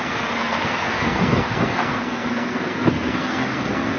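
Steady road traffic noise from vehicles passing on the bridge, with a low engine hum.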